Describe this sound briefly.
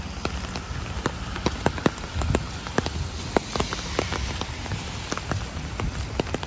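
Rain falling steadily, with heavy drops landing close by as many sharp, irregular ticks, over a low rumble.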